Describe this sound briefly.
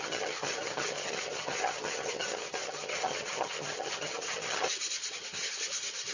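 Sandpaper rubbed by hand over a model ship's hull: a continuous scratchy rasp of quick back-and-forth strokes.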